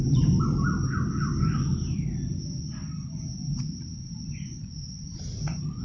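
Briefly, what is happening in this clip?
Common myna giving short chirping calls.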